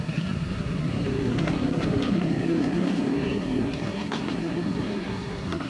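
A small engine running steadily at an even speed, with a few sharp knocks on top, the loudest about four seconds in.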